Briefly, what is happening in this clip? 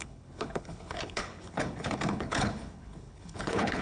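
Radiator fan shroud being pulled and worked out of a car's engine bay: a run of sharp knocks and clicks.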